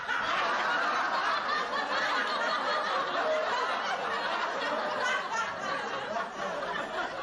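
A crowd of people laughing together, sustained and steady for several seconds, typical of a sitcom laugh track.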